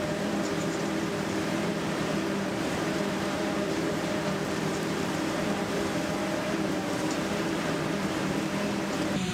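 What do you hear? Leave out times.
Claas Jaguar forage harvester and John Deere tractor running steadily together while harvesting silage: a constant machine drone with several held tones.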